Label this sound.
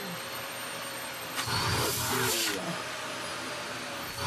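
vacuum cleaner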